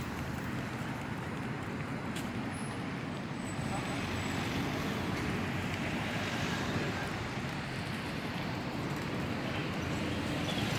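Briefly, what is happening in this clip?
Road traffic on a city avenue.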